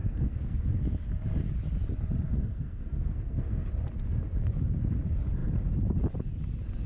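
Wind buffeting the microphone of a camera on a mountain bike descending fast on a dirt trail, over a steady low rumble of tyres on rough ground with scattered short knocks and rattles from the bike.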